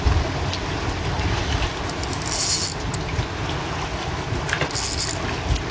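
Wind buffeting the microphone: a steady rumbling hiss, with two short high hissing bursts about two and a half and five seconds in.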